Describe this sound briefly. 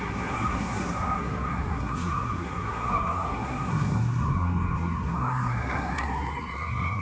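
Fire engine's mechanical siren winding.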